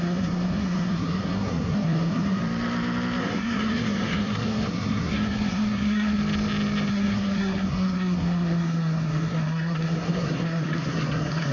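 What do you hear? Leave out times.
Aprilia sport bike's engine running hard under the onboard camera, with steady wind rush.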